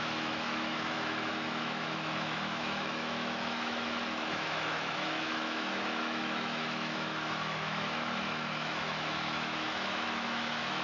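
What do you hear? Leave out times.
Old Farmall tractor's engine running hard and steady under full load while it drags a weight-transfer sled in a tractor pull.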